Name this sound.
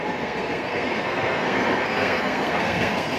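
passing train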